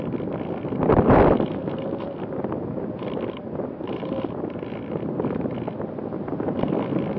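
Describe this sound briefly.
Airflow rushing over the onboard camera's microphone as an Easy Star 2 foam RC plane flies, with the faint steady whine of its pusher electric motor.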